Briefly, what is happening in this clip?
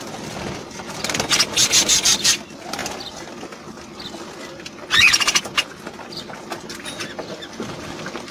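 Budgerigars chirping in short, scattered calls.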